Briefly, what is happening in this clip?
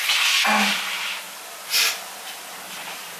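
Scattered knocks and rustling as someone moves about and handles things in a room.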